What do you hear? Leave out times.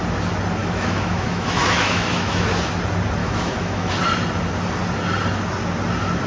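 Hands working on an engine and transaxle hung from an engine crane, over a steady low hum.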